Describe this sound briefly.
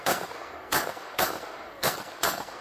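Handgun firing a course of fire: about thirty sharp shots.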